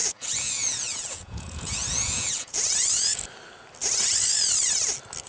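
Fly reel's click-and-pawl drag buzzing as a large fish runs and strips line off the spool. It comes in five bursts of about a second each, rising and falling in pitch as the spool speeds up and slows.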